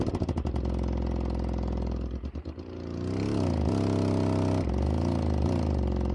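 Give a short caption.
Sundown Audio LCS prototype 10-inch subwoofer, with a poly cone and a double-stacked motor, playing a loud low test tone in free air at large cone excursion. The tone is buzzy with overtones.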